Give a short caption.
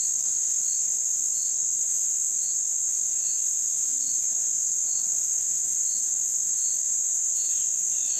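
Late-summer insect chorus: a steady high-pitched trill.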